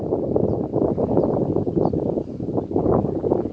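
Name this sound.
wind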